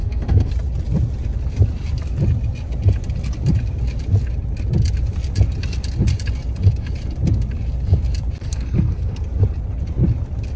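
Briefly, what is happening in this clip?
Vehicle driving on a rough road: a steady low rumble with frequent knocks and rattles.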